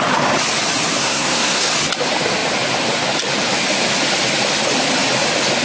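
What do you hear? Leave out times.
Shallow stream running over rocks, a steady rush of water.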